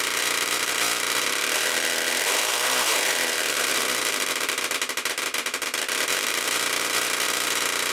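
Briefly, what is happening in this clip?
Solid-state Tesla coil breaking out into the air from a screw on its toroid.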